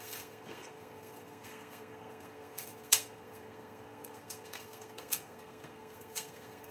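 Scattered clicks and crinkles of packaging wrap being handled and pulled off a chair leg, with one sharper click about two and a half seconds in, over a faint steady hum.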